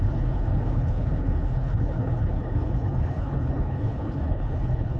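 Steady low rumble of a car heard from inside its cabin, with the engine running.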